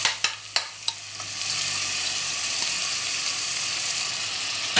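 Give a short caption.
Raw white rice frying in oil with chopped onion, tomato and chile, sizzling steadily while a metal spoon stirs it, scraping and clicking against the pot.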